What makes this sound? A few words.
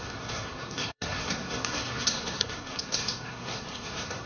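clock gears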